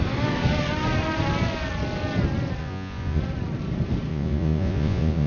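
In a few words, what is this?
drone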